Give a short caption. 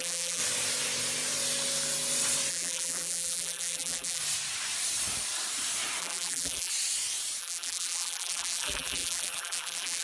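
Electric steam cleaner's wand jetting steam onto a car body: a loud, steady hiss.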